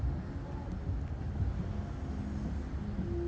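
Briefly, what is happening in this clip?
City street traffic: cars driving past on a busy multi-lane street, a steady wash of engine and tyre noise.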